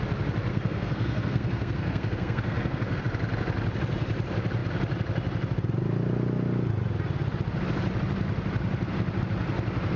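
Scooter and motorcycle engines running in slow, stop-and-go traffic, among them a Honda Vario 150 with an F2Racing aftermarket exhaust, making a steady low drone. About five and a half seconds in, the engine sound swells for about a second.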